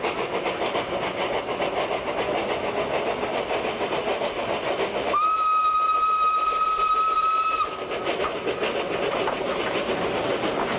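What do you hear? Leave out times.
Isle of Man Railway No. 1 Sutherland, an 1873 Beyer Peacock steam tank locomotive, running on narrow-gauge track alongside an electric tramcar, with the clatter of wheels over the rails.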